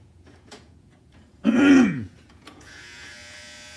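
A man gives a short grunt about two seconds in; then a Lionel #51 switcher's motor starts a steady electric buzz when track power is applied. The locomotive just makes the noise without running, a sign of a fault still to be repaired.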